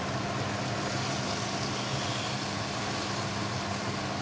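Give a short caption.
Chicken sizzling in hot oil in a wok, a steady hiss as the beans and corn go in, over a steady low hum.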